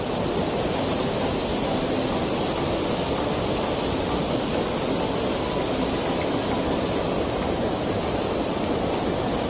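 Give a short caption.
Mountain river rushing over boulders: a steady, even rush of white water.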